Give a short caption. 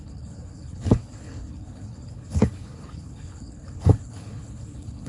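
A cleaver-style kitchen knife chopping down through a squid tube onto a plastic cutting board, cutting it into rings.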